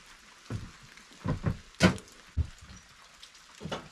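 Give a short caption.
Scraping and rustling of a utility knife drawn along a metal straightedge over vinyl floor covering.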